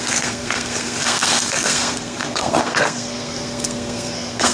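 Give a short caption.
Bubble wrap around a parcel of cassette tapes crinkling and crackling in irregular bursts as it is handled and turned over.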